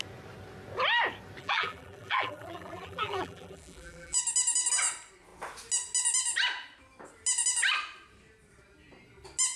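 Puppies yapping: a small terrier puppy gives four sharp, high yaps a little over half a second apart. Then a Yorkshire terrier puppy yaps in quick high-pitched bursts.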